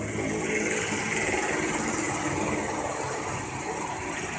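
A motor vehicle engine running steadily with a low rumble, growing louder and deeper near the end.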